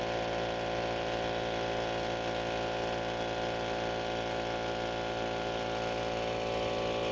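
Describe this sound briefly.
Central Pneumatic 2.5-horsepower direct-drive air compressor switching on and running loud and steady as it pumps up its 10-gallon tank. It starts abruptly and holds a steady machine note.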